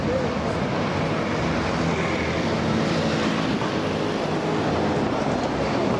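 Red double-decker city bus driving past on a street: a steady, loud rush of engine and road noise as it approaches and goes by close.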